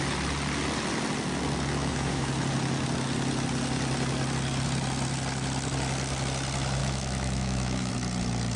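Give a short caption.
P-51D Mustang's Packard Merlin V12 idling with its propeller turning: a steady, even engine drone.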